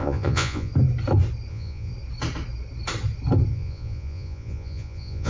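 Scattered light knocks and taps of a kitchen knife slicing a cucumber on a plastic cutting board, about half a dozen in all.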